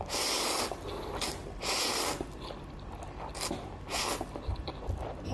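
Instant fried noodles being slurped off a fork: two long loud slurps in the first two and a half seconds and a shorter one about four seconds in, with quieter chewing and small wet mouth clicks between.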